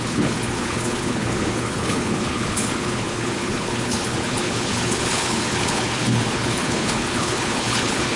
Light Rain and Thunder, New Haven, 2022-05-28 14.52.23
A light rain and some thunder recorded from the inside of my apartment, to a light open window on my Shure MV88. Unprocessed. Some cars passing by, rain receding.
field-recording, indoors, nature, storm, thunder, thunderstorm